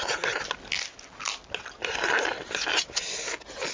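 Close-miked eating of ketoprak with krupuk crackers: repeated sharp crunches and crackles of a mouthful being bitten and chewed.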